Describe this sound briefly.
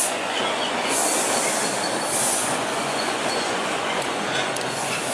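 A Toronto Transit Commission T-1 subway train passing close by on open-air track: a steady rumble of steel wheels on rail, with high hissing from the wheels that comes and goes.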